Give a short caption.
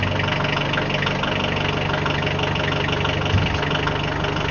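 1985 Volkswagen Jetta's 1.6-litre naturally aspirated diesel engine cold-starting at −22 °C after two weeks standing.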